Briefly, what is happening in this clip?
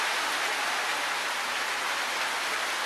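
Wind rustling through tree leaves.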